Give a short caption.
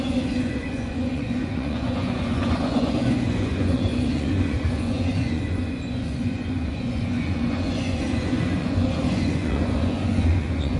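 Union Pacific train passing at speed: a loud, steady rush and rumble of wheels on rail.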